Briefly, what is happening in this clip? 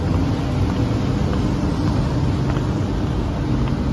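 Steady city street background noise with a low, even hum.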